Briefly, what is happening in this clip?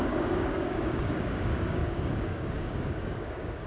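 Jet airliner engines running on the airfield: a moderate, steady engine sound.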